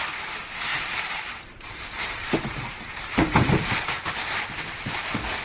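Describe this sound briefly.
Clear plastic bag wrapped around a speaker crinkling and crackling steadily as it is handled and pulled off, with a few dull bumps.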